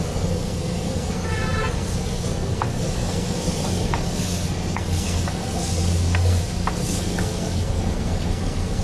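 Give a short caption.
Busy street traffic with a steady low rumble and vehicle horns honking.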